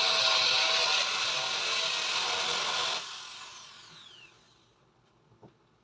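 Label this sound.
power drill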